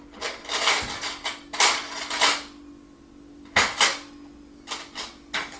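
Metal cutlery clattering in a kitchen drawer as forks are rummaged for and picked out, in several bursts, followed by two sharp knocks and a few lighter clicks, over a faint steady hum.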